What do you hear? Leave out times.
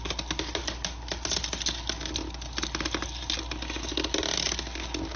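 A Gideon hand-cranked plastic meat grinder being turned, its feed screw forcing beef chunks through the cutting blade and plate: a steady run of small clicks and crackles.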